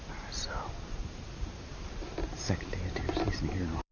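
A man whispering, too faint for the words to be made out.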